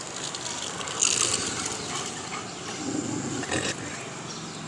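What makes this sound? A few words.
vehicle horn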